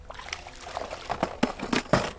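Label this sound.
fish splash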